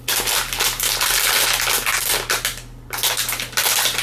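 Clear plastic packaging bag crinkling and rustling as a small part is unwrapped by hand, in two spells with a short pause about three seconds in.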